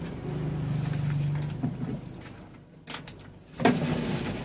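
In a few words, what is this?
bottle handling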